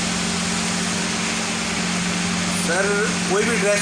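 A steady low hum and hiss of background noise, with a man's voice resuming speech about three seconds in.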